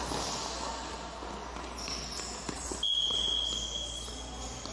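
Futsal ball being kicked and thudding on a hard indoor court, with scattered knocks and short high squeaks in a reverberant hall. A louder, steady high tone lasting just under a second comes about three seconds in.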